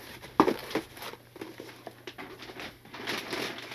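Plastic bag rustling and crinkling faintly as a boxed item is pulled out of it, with a short knock about half a second in.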